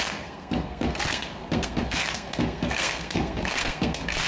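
Large crowd of football fans clapping together in rhythm, about two to three sharp claps a second, with crowd voices underneath, ringing in a large indoor arena.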